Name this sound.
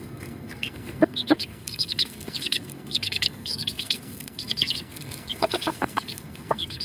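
chicken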